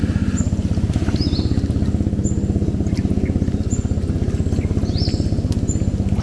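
Small boat engine running steadily at an even speed, with a fast, regular firing pulse.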